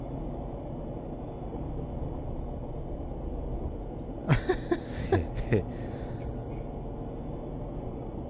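Steady engine and road rumble inside an armoured truck's cab, as picked up by its dashcam. About four and a half seconds in, a few short bursts of laughter break over it.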